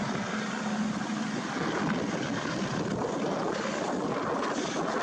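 UH-72 Lakota military helicopter flying past, its rotor and turbine noise steady and loud with a fast rotor flutter; a low hum under it drops out about one and a half seconds in.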